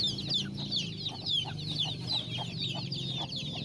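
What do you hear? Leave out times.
A flock of six-week-old village chicks peeping continuously: many short, high, falling cheeps overlapping one another. A steady low hum runs underneath.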